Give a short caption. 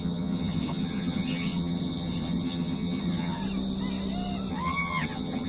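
Steady high-pitched insect chorus over a low steady hum.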